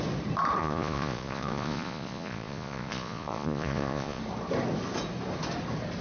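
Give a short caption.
Bowling-alley din.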